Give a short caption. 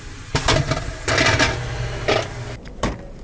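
A machine's motor hums steadily.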